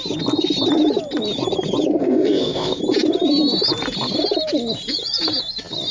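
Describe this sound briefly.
A flock of domestic pigeons cooing continuously, many overlapping coos, with a thin, steady high whine in the background.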